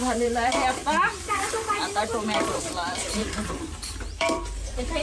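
A metal ladle stirring mutton and tomatoes in a large metal pot over a wood-fired chulha, the curry sizzling and the ladle scraping through it. About four seconds in, the ladle gives one sharp clank against the pot.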